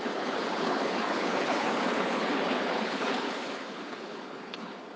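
Ocean surf breaking and washing up the beach, swelling about half a second in and fading away after about four seconds.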